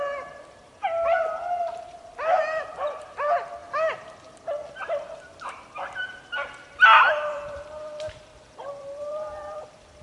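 A pack of beagles baying on the track of a rabbit they are running: a string of about a dozen hound bays, some short and some drawn out, stopping shortly before the end.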